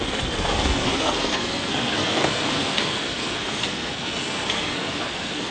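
Hurricane-force wind gusting with heavy rain, a steady loud rush of noise.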